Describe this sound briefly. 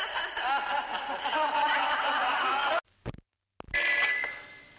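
Telephone bell ringing.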